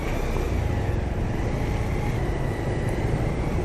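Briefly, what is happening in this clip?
Wind and road noise on a camera riding a moving motorcycle, a steady rushing rumble.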